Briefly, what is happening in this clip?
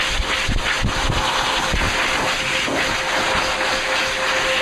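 Blow dryer running steadily, a rush of air with a steady whine, blowing over a wet cocker spaniel's coat.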